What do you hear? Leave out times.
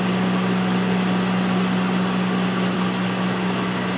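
Steady low electric motor hum.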